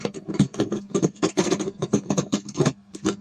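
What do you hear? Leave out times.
Utility knife blade scraping old wood glue off the spruce top of a classical guitar where the bridge sits, clearing the residue before the bridge is reglued.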